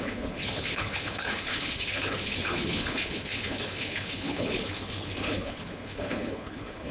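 Milk squirting in rhythmic streams into a metal pail as a cow is milked by hand.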